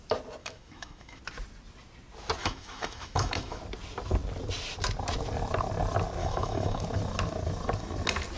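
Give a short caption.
Clicks, knocks and rubbing from working a hand-cranked die-cutting machine as the cutting plates and cardstock are fed in, cranked through and lifted out.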